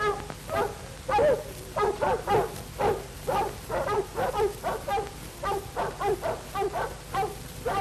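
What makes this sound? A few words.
animal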